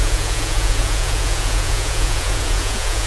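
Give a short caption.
Loud, steady hiss of static with a low hum underneath, and no other sound.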